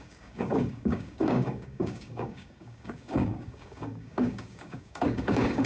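Irregular knocks and thumps, about eight of them, as a Jersey cow steps out of a wooden milking stand: her hooves clomping on the stand's floor and the timber frame knocking as she is led out.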